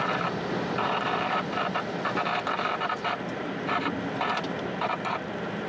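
Moving car heard from inside the cabin, with steady tyre and road noise on a wet road. Over it come short, irregular bursts of a higher pitched sound, which stop about five and a half seconds in.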